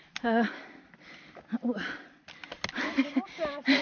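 A woman's voice: a drawn-out hesitation 'euh' near the start, then short breathy vocal sounds and a stretch of voice near the end, with a few faint sharp clicks in between.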